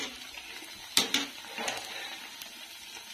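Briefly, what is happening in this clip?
Corn fritters sizzling in deep, bubbling oil in a steel kadai, a low steady hiss broken by a handful of sharp clicks of the wire-mesh skimmer against the pan.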